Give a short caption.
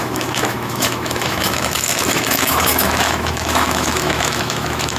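Small clear plastic parts bags crinkling as they are handled and opened.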